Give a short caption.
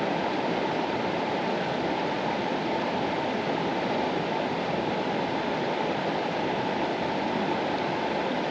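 River water flowing: a steady, unbroken rushing sound, fullest in its lower and middle range.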